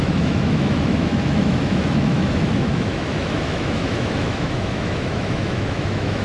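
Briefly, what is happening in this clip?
Ferry's engines running steadily with the rush and splash of its wake churning behind the stern.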